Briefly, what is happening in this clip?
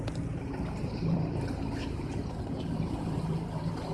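A small fishing boat's outboard motor running at a steady speed, with water rushing along the hull and wind on the microphone.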